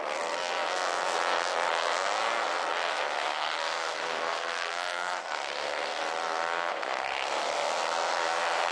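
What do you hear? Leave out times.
Several 150 cc Kayak-class racing kart engines buzzing together, their pitches rising and falling as the karts accelerate and lift off through the corners.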